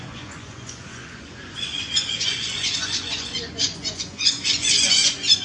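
Rapid, high-pitched chirping calls, many in quick succession, starting about one and a half seconds in.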